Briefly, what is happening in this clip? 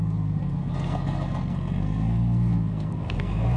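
Supercharged engine of a Jeep Cherokee XJ rock crawler under load, revving up and falling back again and again as the driver works the throttle over boulders.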